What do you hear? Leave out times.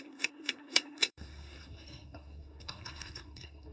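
A chef's knife dicing a raw potato on a wooden cutting board.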